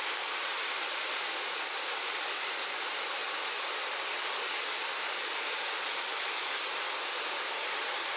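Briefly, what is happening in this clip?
Steady rushing of the Gullfoss waterfall.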